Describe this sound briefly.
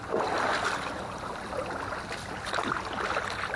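Small waves lapping and splashing against a concrete seawall, with a few sharp clicks and knocks.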